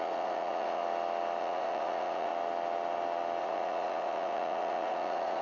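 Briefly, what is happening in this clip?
Paramotor engine running steadily at cruise power, heard from the pilot's seat.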